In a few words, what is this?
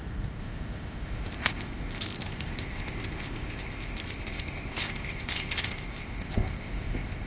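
toy parts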